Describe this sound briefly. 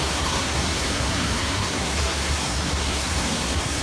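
Steady rush of water from a small waterfall spilling over rocks.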